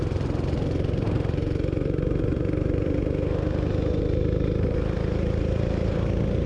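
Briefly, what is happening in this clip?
Realtree RT200 mini bike's 196cc single-cylinder engine, fitted with a Go Powersports stage 1 kit, a custom exhaust and a zip-tied governor spring, running under load as the bike is ridden, with wind on the microphone. The engine note holds steady.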